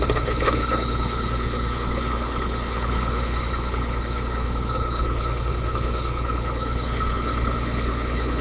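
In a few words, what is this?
boat engine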